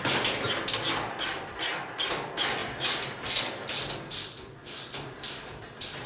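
Sheet-metal back panel of a Weber gas grill cabinet handled into place and fastened with a hand screwdriver: a string of light, irregular metallic clicks and knocks, about two to three a second.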